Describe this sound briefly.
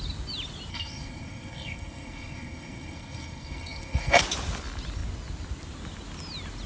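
A 5-iron striking a golf ball out of the rough.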